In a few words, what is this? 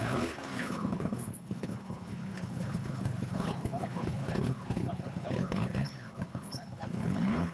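motorcycle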